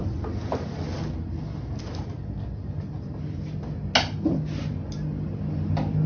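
Scattered plastic clicks and knocks from a CRT television's rear cover being worked with a screwdriver and shifted, the sharpest click about four seconds in, over a low steady hum.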